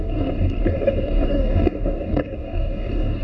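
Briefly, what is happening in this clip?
ATV engine running steadily at trail speed, heard close from the quad the camera rides on, with scattered knocks and rattles as it rolls over the rough dirt trail.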